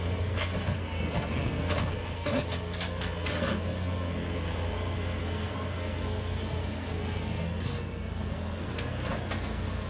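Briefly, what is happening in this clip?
Bobcat skid steer's diesel engine running steadily at working speed, with a few sharp knocks scattered through as the steel grapple attachment grabs and shifts boulders.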